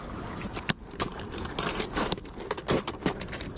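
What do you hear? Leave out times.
Steady wind and water noise.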